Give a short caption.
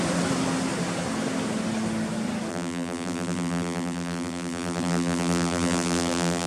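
Sea waves washing against a rocky shore in a steady rush.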